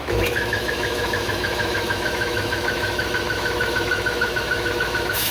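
A Husky air compressor starts up: its capacitor-start electric motor and belt-driven pump run with a loud, rapidly pulsing squeal, the sign of a loose drive belt slipping on the pump pulley. Near the end it shuts off and air hisses out.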